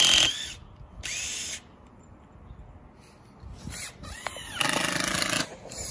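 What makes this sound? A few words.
cordless drill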